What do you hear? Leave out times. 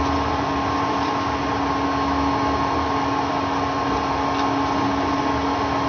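Rabbit Mill v2.0 desktop CNC mill running with its motor humming evenly, a steady whine of two tones held over a light hiss.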